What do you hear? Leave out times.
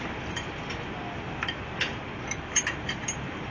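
Steady job-site noise during a concrete pour on a rebar deck, with irregular light clicks and clinks scattered through it.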